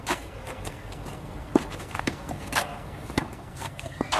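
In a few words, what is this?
tennis ball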